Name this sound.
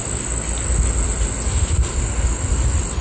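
cricket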